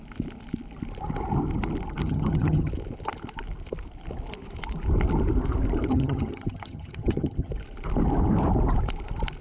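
Muffled gurgling and sloshing of water heard with the camera underwater, swelling three times, about every three seconds, with scattered short clicks throughout.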